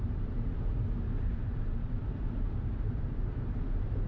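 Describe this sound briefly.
Steady road and engine noise of a Suzuki Hustler heard from inside the cabin while it cruises on an expressway. The car starts out in a tunnel.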